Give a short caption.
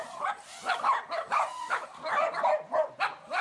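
Small dogs barking in quick, almost unbroken runs of short, sharp barks.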